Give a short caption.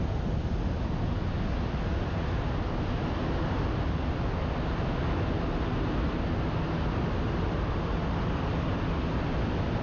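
Car driving along a mountain road: a steady rush of road and wind noise, with a faint low engine hum underneath.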